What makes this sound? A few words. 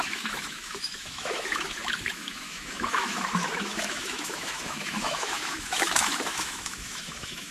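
water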